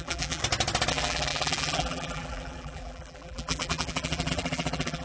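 A small engine running close by with a fast, even pulse; it is loudest over the first two seconds, drops in pitch and level about two seconds in, then swells again briefly near the end.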